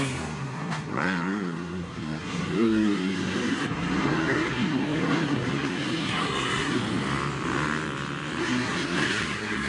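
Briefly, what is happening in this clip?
Several motocross bikes racing, their engines revving up and down as riders work the throttle, with more than one engine heard at once.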